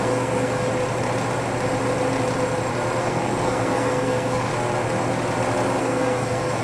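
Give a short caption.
South Bend 10K metal lathe running steadily while its cutting tool puts decorative grooves into a brass rod handle. A steady hum with a few fainter tones that fade in and out.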